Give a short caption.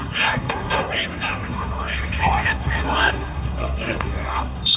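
Distant shouts and calls of soccer players on the field.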